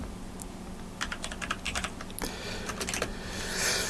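Typing on a computer keyboard: irregular light key clicks, some in quick short runs.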